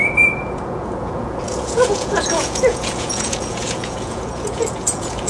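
A dog whining: a thin, high whine near the start, then a few short squeaky whimpers from about one and a half seconds in.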